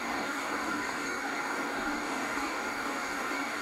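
Steady hiss from a homemade Tesla-coil-type high-voltage coil running while it charges a drained battery, even and unchanging throughout.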